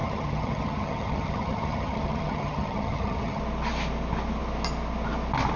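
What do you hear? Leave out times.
Steady machine hum, with a leather holster and a small hand tool being handled on a workbench.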